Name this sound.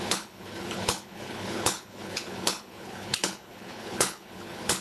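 hammer on anvil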